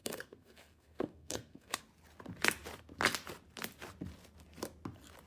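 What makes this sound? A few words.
slime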